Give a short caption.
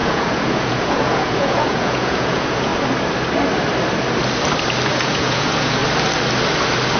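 Food deep-frying in hot oil: a steady sizzling hiss.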